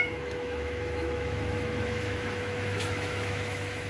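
A single short rising cry right at the start, followed by a steady hum with a low rumble underneath.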